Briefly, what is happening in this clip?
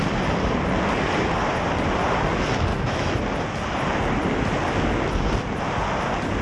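Freefall wind rushing over a handheld action camera's microphone during a tandem skydive.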